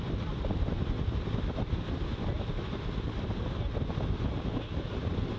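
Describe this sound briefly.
Wind buffeting the microphone over the steady drone of a pontoon boat's motor running at cruising speed, with water rushing past the hull.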